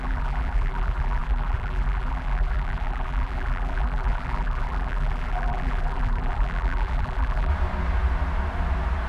Tempelhofer Park, Berlin, Deutschland - Autobahn in dustbin
Tempelhof former airport area, info point under contruction, near motorway A100, traffic noise heard in a dustbin
(SD702, DPA4060)
Germany, 25 October 2014